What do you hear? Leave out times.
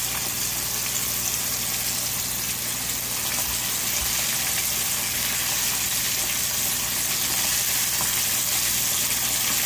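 Floured arakabu (marbled rockfish) pieces deep-frying in hot oil.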